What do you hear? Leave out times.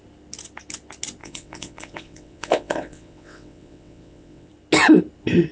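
Small pedicure tool working on toenails, making a run of light clicks and scrapes.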